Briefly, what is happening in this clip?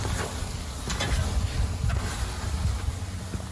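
Wood fire crackling and popping under a whole pig roasting on a spit, over a steady sizzle.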